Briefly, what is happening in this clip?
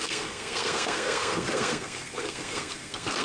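Fabric of a camouflage military bag rustling and scraping as it is handled, its straps pulled. Several sharp clicks come from its plastic buckles and fasteners.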